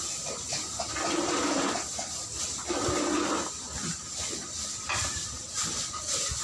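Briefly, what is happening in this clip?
Milk squirting into a pail as a cow is milked by hand, in repeated squirts that hiss and ring in the pail, with a few light knocks.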